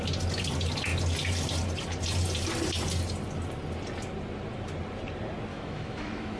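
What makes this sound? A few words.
kitchen tap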